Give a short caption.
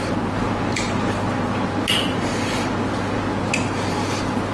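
Close-up eating sounds of food eaten by hand: soft wet squishing and chewing, with several short sharp clicks, over a steady low hum.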